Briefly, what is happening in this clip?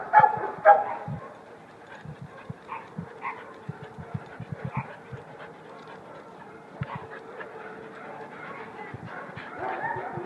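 A dog barking in repeated short bouts.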